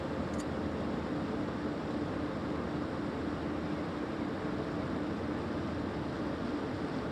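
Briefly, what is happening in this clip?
Steady low hum of the cruise ship Arcadia's machinery as she passes close by, a constant rumble with a few steady tones in it.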